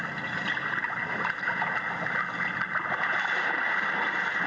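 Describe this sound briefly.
A steady, muffled rushing noise with a faint crackle through it.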